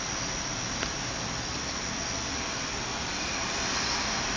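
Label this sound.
wind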